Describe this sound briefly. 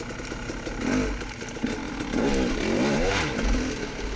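Dirt bike engine running and revving as the bike is ridden over a rough, leaf-covered woods trail.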